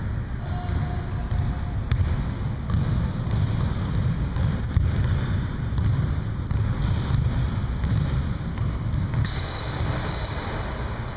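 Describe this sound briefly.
Basketballs bouncing and being dribbled on a hardwood gym floor, an irregular run of thumps that echo in the hall. Short high squeaks come now and then.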